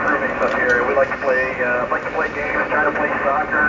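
A voice speaking over an amateur radio downlink from the International Space Station, played through the station's loudspeaker, with the thin, narrow sound of two-way radio audio.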